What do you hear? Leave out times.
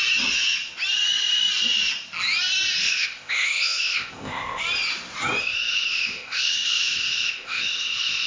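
A pig squealing over and over.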